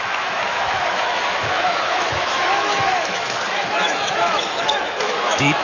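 A basketball dribbled on a hardwood court over the steady murmur of an arena crowd.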